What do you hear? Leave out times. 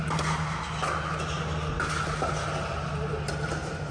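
Pickleball paddles striking a hollow plastic ball in a quick exchange at the net.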